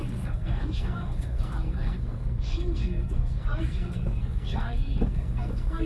Taipei, Taiwan - Taipei Main Station
台北市 (Taipei City), 中華民國, 3 April, 16:57